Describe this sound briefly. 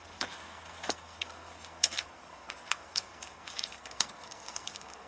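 Sulcata tortoise crawling over dry sticks, leaves and paper debris.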